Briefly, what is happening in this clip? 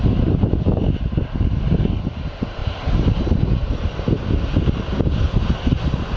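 Twin jet engines of a Boeing 767-300ER running at low thrust as the airliner taxis slowly along the runway: a steady loud rumble with a high whine over it.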